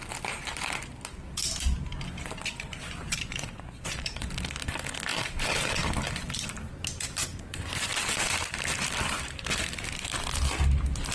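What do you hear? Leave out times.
Clear plastic bubble wrap crinkling and rustling as it is handled and pulled open by hand: an irregular crackle with brief pauses and a few sharper knocks.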